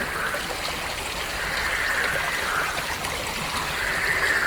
Beselich Niedertiefenbach - night ambience with frogs
frog concert at night, within the village, quite unusual, never heard this here before.
(Sony PCM D50, DPA4060)